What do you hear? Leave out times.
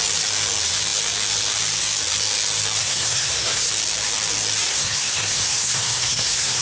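Large Tesla coils discharging: electric arcs give a loud, continuous buzzing crackle.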